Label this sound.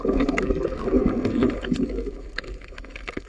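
underwater water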